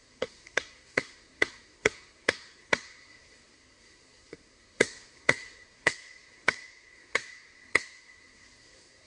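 A small knife chopping into a branch to cut a notch: two runs of sharp strikes, about seven or eight each, a bit over two a second, with a short pause between. The strikes in the second run leave a brief ringing tone.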